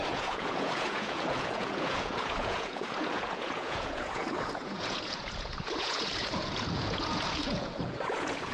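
Water splashing and sloshing as someone moves through a canyon creek, over the rush of flowing water. The splashing grows louder and brighter about five and a half seconds in, for a couple of seconds.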